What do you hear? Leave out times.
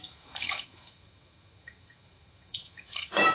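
Soy sauce being spooned into a glass bowl of chicken pieces: a few soft clicks and clinks.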